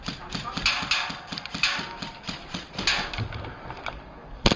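Quick footsteps and rattling gear as an airsoft player scrambles into a new firing position, a rapid run of short knocks and clicks. Near the end come two sharp, loud cracks close together.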